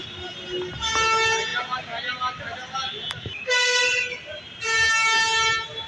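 Vehicle horns honking: three flat-pitched blasts. The middle one is short and the loudest, and the last is held for about a second.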